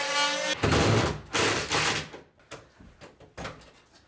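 An oscillating multi-tool's steady whine cuts off under a second in. Then a loud stretch of scraping and rattling follows, and after it scattered light clicks and knocks as a metal sink mounting rail is handled and set across a wooden cabinet frame.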